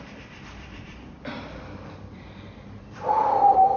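A woman breathing hard during squats: a short, sharp breath out about one and a half seconds in, then a brief held voiced sound of effort near the end.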